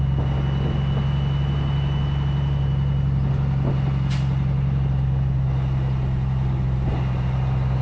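Cummins ISX diesel of a 2008 Kenworth W900L heard from inside the cab, pulling steadily at an even pitch as the loaded truck climbs a snowy hill. A few faint knocks from the cab come through over the drone.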